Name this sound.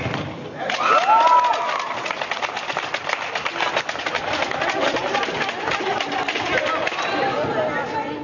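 whistle and crowd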